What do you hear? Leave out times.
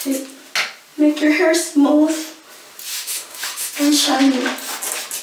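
A plastic trigger spray bottle spritzing detangler onto hair, with hair and bottle handling noise and short bits of a woman's voice.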